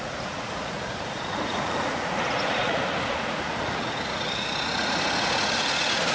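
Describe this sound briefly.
Ocean surf breaking and washing up a sandy beach, with wind on the microphone.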